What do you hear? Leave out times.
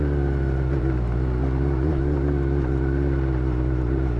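Benelli 600GT's inline-four engine running steadily while the motorcycle is ridden slowly over a dirt trail.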